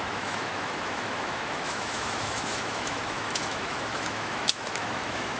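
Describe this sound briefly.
Twigs and branches snapping and cracking, with leaves rustling, as branches are broken off by hand, in a dozen or so sharp cracks spread through the stretch.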